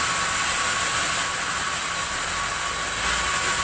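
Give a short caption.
Sawmill band saw running steadily with a constant high whine.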